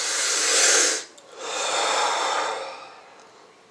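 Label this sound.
breathing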